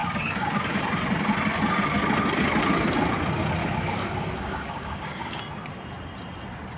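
An engine running, growing louder to about three seconds in, then fading away.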